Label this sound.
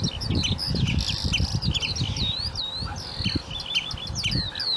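bird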